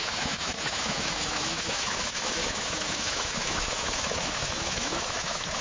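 Small waterfall: water spilling over a mossy rock face, a steady, even rush.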